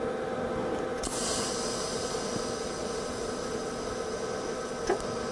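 TIG welding arc struck on a car body's sheet steel about a second in, then hissing steadily over a constant hum while filler metal is built up to close a trim hole. A few sharp clicks.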